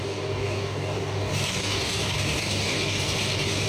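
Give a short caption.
Steady low mechanical hum of running machinery in a car repair shop.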